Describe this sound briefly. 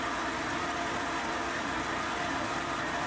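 Wen 5-inch metal-cutting band saw running steadily, its blade cutting through metal stock under light hand pressure.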